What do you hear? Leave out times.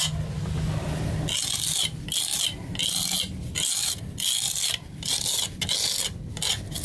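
Steel hand trowel scraping over rough concrete while spreading and feathering ready-mix concrete patch: quick repeated rasping strokes.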